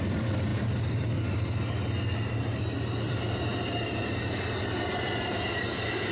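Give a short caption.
Amtrak California Zephyr passing close by.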